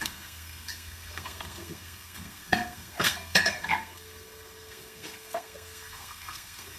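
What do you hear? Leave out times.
Scattered clinks and knocks of a nonstick pan and its glass lid being handled, with chestnuts shifting against each other in the pan.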